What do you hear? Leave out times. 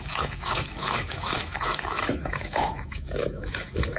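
A Rottweiler chewing and biting into a slab of raw meat: irregular crunching and smacking.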